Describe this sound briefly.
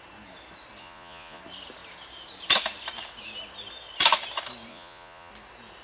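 Nine sharp rifle shots from a scoped rifle in a timed shooting run.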